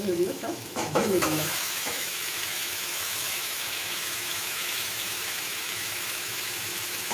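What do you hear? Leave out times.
Sliced onions sizzling in hot oil in a metal kadai, stirred with a metal spatula that scrapes and taps against the pan.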